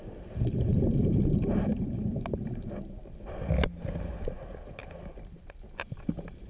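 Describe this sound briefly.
Underwater water noise picked up through a camera housing: a low rumble of moving water that swells and fades in surges, with scattered sharp clicks and knocks.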